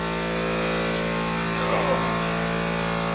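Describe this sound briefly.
A steady machine hum, made of many even tones that hold a constant level, runs under the work in the garage.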